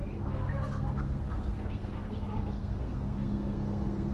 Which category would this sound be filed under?
Soundscapes > Urban